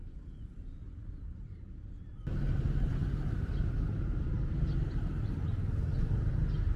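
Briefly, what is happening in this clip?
Street ambience dominated by a steady low rumble of traffic, with scattered small ticks.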